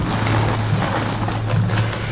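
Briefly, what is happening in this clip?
Plastic courier mailer bag rustling and crinkling as a paperback book is pulled out of it, over a steady low hum.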